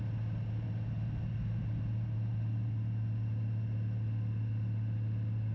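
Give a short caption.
Touring motorcycle cruising: a steady, loud engine drone with low rumble, and faint whining tones that drift slightly up and down in pitch.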